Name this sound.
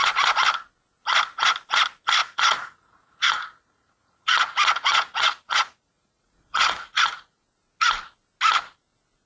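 airsoft gun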